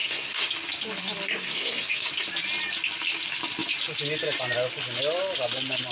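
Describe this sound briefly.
Oil sizzling steadily as food deep-fries in a large iron kadai over a wood fire, with occasional sharp clicks.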